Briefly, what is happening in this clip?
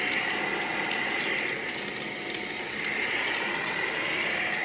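Shark upright vacuum cleaner running on carpet.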